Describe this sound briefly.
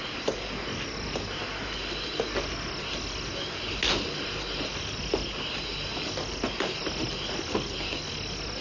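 Crickets chirring in a steady night chorus, with a few scattered knocks and taps.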